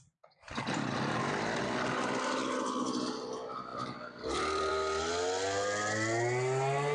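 Mitsubishi TL33 two-stroke brush cutter engine starting up less than half a second in and running loudly. About four seconds in it is throttled up, its pitch climbing steadily.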